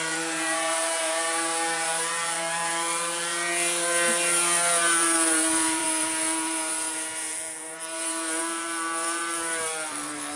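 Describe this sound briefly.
An Evolution 15cc two-stroke gasoline engine turning a 13x6 propeller on an RC model airplane.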